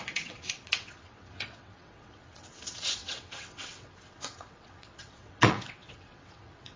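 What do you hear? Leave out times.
Close-up eating sounds of a saucy seafood boil.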